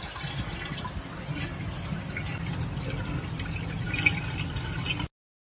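Hot-spring water running and dripping into a wooden foot bath, a steady watery noise with small splashes; it cuts off suddenly about five seconds in.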